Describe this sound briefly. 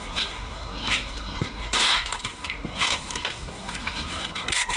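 Steel trowel scraping and clinking as mortar is worked into the brick joints: a string of short scrapes and taps.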